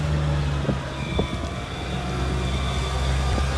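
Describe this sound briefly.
Kalmar C100 propane forklift engine running with a whine that rises and falls.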